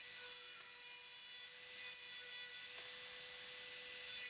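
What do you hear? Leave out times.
Fine diamond-grit bur in a rotary engraving drill grinding wet glass to smooth the edges of the engraved design.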